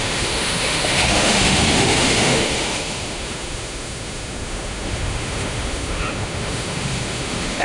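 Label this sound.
ocean waves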